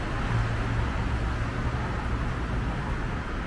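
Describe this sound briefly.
Steady road-traffic noise: a continuous low rumble of passing vehicles.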